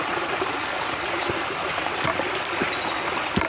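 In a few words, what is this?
knife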